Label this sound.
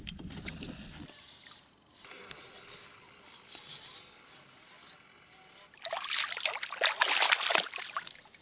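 fish splashing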